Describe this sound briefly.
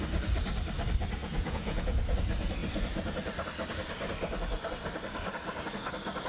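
Steam locomotive 35028 Clan Line, a three-cylinder Bulleid Merchant Navy class Pacific, working away from a station stop with its steam exhaust. Its train of coaches rolls past close by, the wheels running over the rail joints and pointwork. The sound is loud and steady throughout.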